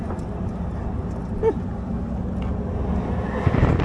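An engine running steadily, with a rush of noise building louder toward the end.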